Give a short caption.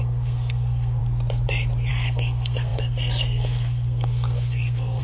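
A woman whispering close to the microphone, with small mouth clicks, over a steady low hum.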